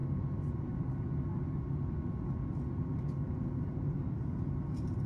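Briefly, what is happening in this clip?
Steady cabin drone of a Boeing 737 MAX 8 in flight, heard from a window seat beside the wing: a low rumble of its CFM LEAP-1B engines and the airflow, with a few faint steady tones above it.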